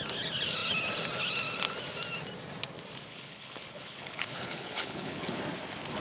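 Dry pine needles burning over mussels in an éclade, crackling and hissing with many scattered sharp pops. This is the noise the cook listens to, along with watching, to judge when the mussels are done.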